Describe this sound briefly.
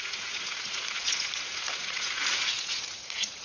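Ribeye steak and diced potatoes sizzling in butter in a frying pan, a steady hiss with scattered sharp crackles.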